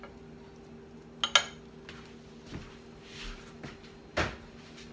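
Dishes clinking as a plate is handled: a sharp double clink about one and a half seconds in and a single knock a little past four seconds, with a few lighter ticks, over a faint steady hum.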